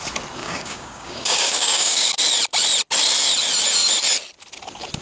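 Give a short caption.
Corded electric drill boring a hole into a 6x6 wooden beam, the bit chewing through and throwing out chips.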